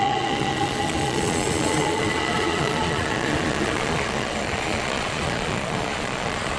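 Southeastern Class 375 Electrostar electric train running past the platform: a steady rumble and rush of wheels on rail. A humming whine fades out about half a second in.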